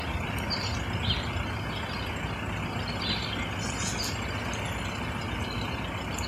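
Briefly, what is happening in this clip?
Steady low outdoor rumble, with a few faint bird chirps scattered through it.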